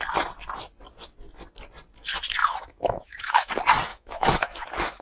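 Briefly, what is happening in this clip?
Colored ice cubes being bitten and chewed: dense, crackly crunching in repeated bursts, one mouthful after another.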